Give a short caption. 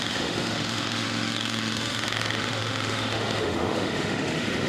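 Mud-bogging trucks and SUVs run hard through a deep mud hole. Their engines rev high with wheels spinning, over the rush of churned mud and water.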